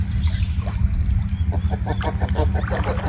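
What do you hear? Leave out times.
Ducks quacking in several short runs of calls over a steady low rumble of water churning up at a pond aerator.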